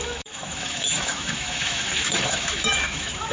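Fried potatoes and lentil dumplings stirred into hot spiced onion masala in a metal karai with a metal spatula: a steady sizzle, with a few sharp clicks of the spatula against the pan.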